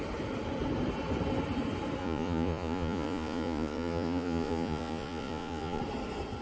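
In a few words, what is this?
train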